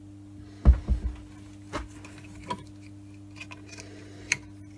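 Knocks and clicks of metal parts being handled while dismantling a Myford Super 7 lathe countershaft and clutch assembly: a heavy knock about a second in, a few lighter taps and small ticks, and a sharp click near the end, over a low steady hum.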